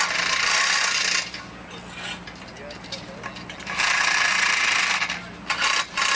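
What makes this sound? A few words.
power tool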